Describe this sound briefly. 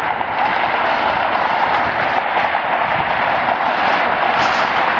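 Airliner jet engine noise: a loud, steady rushing sound that holds without a break.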